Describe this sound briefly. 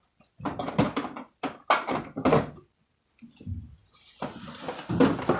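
Irregular knocks and scraping in short clusters, with brief quiet gaps between them, ending in a longer, busier stretch.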